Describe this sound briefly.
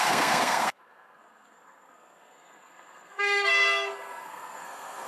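British passenger trains in turn sounding two-tone horns and passing.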